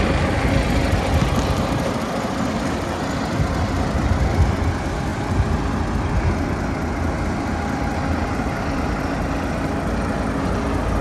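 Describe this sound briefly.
DAF XF106 tractor unit's Paccar 460 bhp Euro 6 diesel engine idling steadily.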